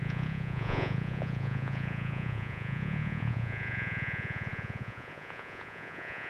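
A sheep bleating once, a drawn-out call a little past halfway, over a low steady drone that cuts off shortly after.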